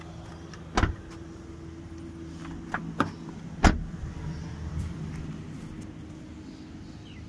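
Doors of a 2019 Volkswagen Polo hatchback being shut: two solid thuds about three seconds apart, the second louder, with a couple of lighter latch clicks between them, over a steady low hum.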